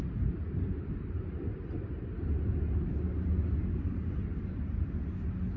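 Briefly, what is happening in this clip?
Steady, uneven low rumble of outdoor seaside ambience, typical of wind on the microphone.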